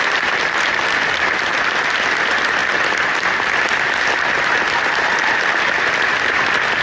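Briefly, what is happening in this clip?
Audience applauding in a concert hall.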